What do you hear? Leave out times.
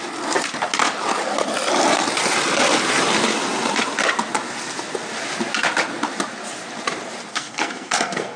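Skateboard wheels rolling on concrete, with many sharp clacks and knocks of the board and trucks hitting the ground as tricks are tried.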